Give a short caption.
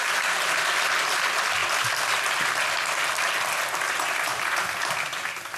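Audience applauding.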